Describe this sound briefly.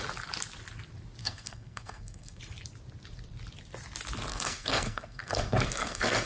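Hands squeezing, folding and stretching thick yellow slime with small beads mixed in, making irregular runs of crackles and squishes.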